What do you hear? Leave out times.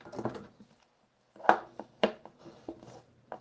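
Handling noise from a pack of 18650 lithium-ion cells and soldering tools on a tabletop: irregular sharp clicks, knocks and clatter, in clusters, over a faint steady hum.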